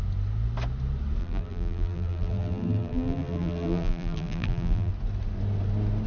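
Honda Civic's engine and aftermarket "fart cannon" muffler heard from inside the cabin, rising in pitch as the car accelerates for about three seconds, then dropping back as the driver eases off and settling to a steady cruise.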